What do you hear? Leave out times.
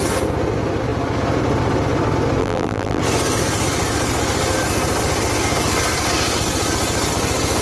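Homemade bench circular saw ripping long wooden planks lengthwise.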